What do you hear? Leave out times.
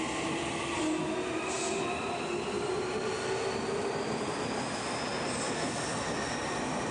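Toei 6300-series subway train pulling out of the station: after a few clicks, its inverter drive sets up a whine that sweeps up in pitch, the swirling sound known as the 'tornado inverter'. Rising motor tones and wheel noise build as the train accelerates away.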